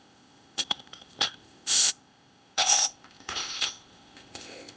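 Metal crown cap being opened off a glass bottle of carbonated soda. There are a few light metal clicks, then a short hiss of escaping gas about two seconds in, then more metal clinks.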